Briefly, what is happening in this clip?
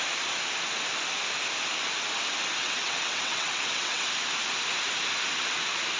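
Shallow forest creek flowing steadily over rocks and around fallen logs, an even rushing sound of running water.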